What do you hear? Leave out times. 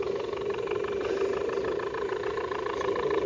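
Electric motors and geartrains of RC scale crawler trucks, whining steadily as they crawl over the trail, with a fast even pulsing in the gear noise.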